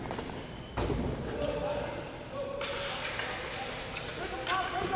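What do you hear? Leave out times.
Ball hockey play in an echoing arena: repeated sharp clacks and thuds of sticks striking the plastic ball and the ball hitting the boards, with players shouting to each other.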